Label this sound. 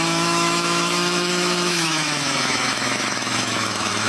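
brush cutter engine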